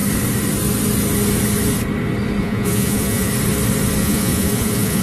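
Airbrush spraying paint, a steady hiss of air in two passes with a short break about one and a half seconds in.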